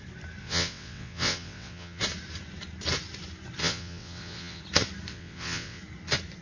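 A machete hacking at weeds close to the ground: about ten sharp chopping strokes, spaced a little under a second apart.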